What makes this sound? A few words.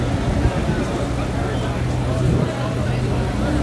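street traffic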